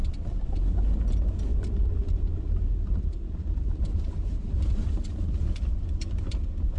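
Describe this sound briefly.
Subaru Outback being driven slowly along a rough dirt track. A steady low rumble runs under many small rattles and clicks.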